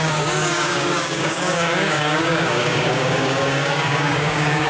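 Several small racing motorcycle engines running at high revs, their pitch rising and falling as the bikes pass one after another.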